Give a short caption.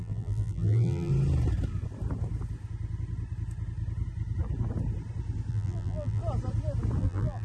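Adventure motorcycle engine running at idle, with several short rev blips that rise and fall in pitch as the rider works the bike through thick brush. The bike is stuck on a trail too narrow to turn around on.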